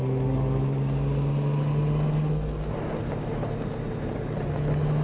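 Large touring motorcycle's engine running steadily at a cruise, its even hum under a haze of wind noise.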